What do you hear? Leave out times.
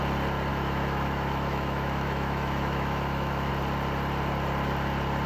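Chainsaw engine running steadily while ripping a hardwood log lengthwise into lumber.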